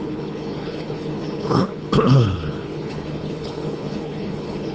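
A short vocal sound from a person, like a throat clearing, falling in pitch about two seconds in, over a steady low hum.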